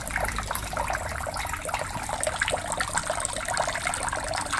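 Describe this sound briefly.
Small homemade fountain running: a thin stream of water falls from a plastic-bottle spout and splashes steadily into a shallow plastic tub of water over pebbles.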